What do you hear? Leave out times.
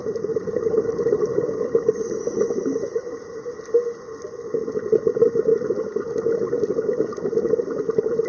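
Underwater scuba breathing heard through the camera housing: a short regulator hiss on each inhale.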